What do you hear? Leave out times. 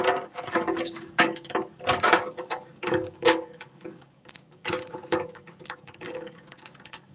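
Hand work on greasy hammer-drill chuck parts: scattered clicks and knocks of metal and rubber parts being handled.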